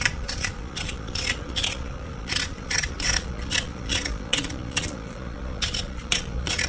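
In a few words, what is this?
knife peeling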